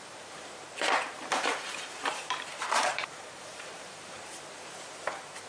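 Light taps and clicks of small stationery items handled on a tabletop: a quick cluster of several about a second in, then a couple of fainter ones near the end.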